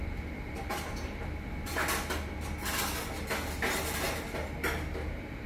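Metal kitchenware clinking and clattering: a ladle knocking against a stainless steel pot as soy sauce is scooped out, in a string of separate knocks that are busiest in the middle. A steady kitchen hum runs underneath.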